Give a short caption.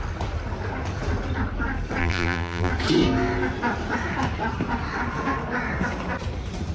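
Chickens calling in a run of short calls.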